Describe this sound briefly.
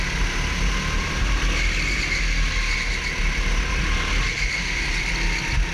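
Go-kart engine heard close up from onboard, running hard throughout, its pitch rising and falling over and over as the kart speeds up on the straights and slows for the corners.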